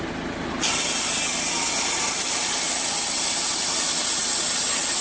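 Compressed nitrogen hissing through a just-opened valve as it pressurises a dry powder fire truck's powder tank. The loud, steady hiss starts suddenly about a second in.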